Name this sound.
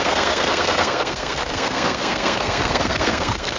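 gunfire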